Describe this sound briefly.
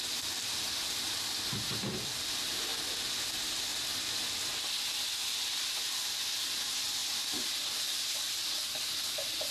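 Food sizzling in a cooking pot, a steady hiss with occasional short knocks of a utensil.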